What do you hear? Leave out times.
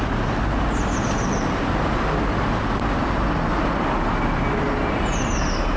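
DB Cargo Class 66 diesel locomotive's two-stroke EMD V12 engine running with a steady low drone as it slowly approaches with a freight train.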